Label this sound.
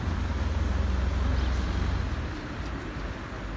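outdoor ambience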